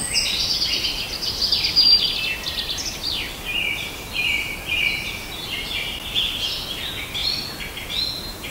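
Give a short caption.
Birds chirping and calling without a break: many short, high, overlapping notes and trills, over a low background hiss.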